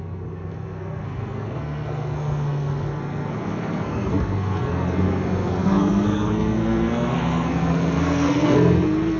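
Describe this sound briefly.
Supercar engine revving and accelerating, its pitch climbing and dropping through gear changes and swelling and fading as the car passes.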